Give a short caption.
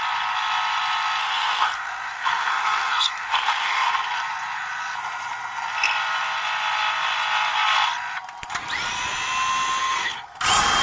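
Milling machine end mill cutting into an aluminium block, hogging out a deep pocket, a steady busy machining noise.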